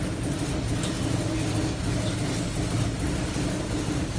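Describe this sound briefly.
Amada HFB 5020 hydraulic CNC press brake standing powered up with its hydraulic pump motor idling, giving a steady low hum.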